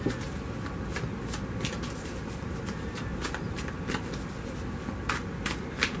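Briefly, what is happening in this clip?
A deck of tarot cards shuffled by hand.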